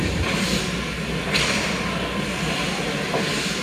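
Ice hockey rink sound heard from just behind the goal: a steady low rumble with skates on the ice, and a sharp click about one and a half seconds in.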